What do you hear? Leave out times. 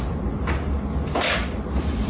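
A run of short scrapes and rustles.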